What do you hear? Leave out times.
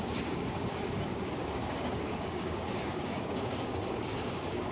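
Roller-coaster train running through a cave tunnel: a steady rumble and clatter of wheels on track, with a couple of sharp clicks.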